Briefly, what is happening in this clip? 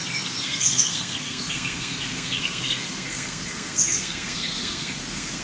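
Birds calling outdoors.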